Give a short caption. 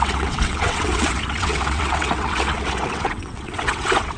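Shallow muddy water splashing, sloshing and trickling as people wade and work through it by hand.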